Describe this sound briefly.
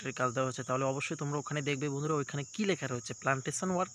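A steady, high-pitched chorus of insects droning without a break under a man's continuous talk.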